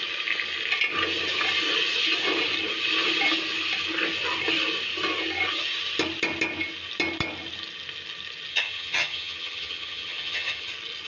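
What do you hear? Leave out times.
Tomato purée sizzling and bubbling in hot oil and spices in an aluminium pressure cooker, the masala frying down.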